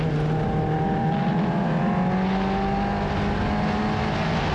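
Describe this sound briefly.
750 Formula race car's engine running hard, heard from on board over a rush of wind.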